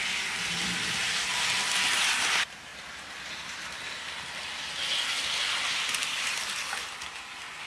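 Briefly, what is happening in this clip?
HO scale model train running on Kato Unitrack, its wheels and motor making a steady rolling noise in three passes.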